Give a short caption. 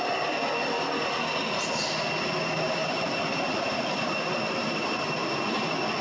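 Steady outdoor background drone with a constant high-pitched whine, and faint voices murmuring in the background.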